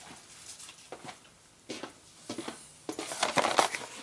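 A cardboard gasket-set box being handled and opened on a workbench: a few light knocks at first, then denser rustling and crinkling of the box and its packaging from about three seconds in.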